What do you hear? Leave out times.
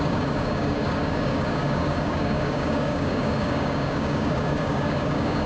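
Steady cockpit roar of an F-16 fighter jet in flight, its single jet engine and the airflow over the canopy heard from inside the cockpit. A faint high whine sits on top of it.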